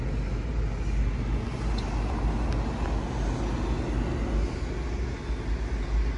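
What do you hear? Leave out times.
Steady low rumble of a fire truck's diesel engine idling, heard from inside the cab, with a few faint clicks.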